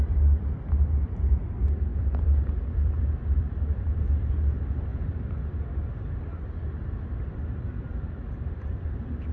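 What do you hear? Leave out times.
Outdoor waterfront ambience at night.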